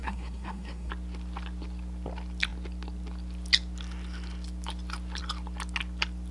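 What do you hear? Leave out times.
Close-miked chewing and crunching of soy-glazed fried chicken.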